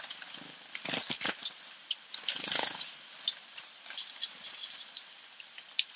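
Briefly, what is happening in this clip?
Backyard songbirds in winter: scattered short high chirps and calls, with irregular knocks and rustles throughout.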